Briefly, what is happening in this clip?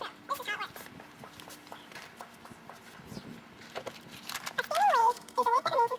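Speech only.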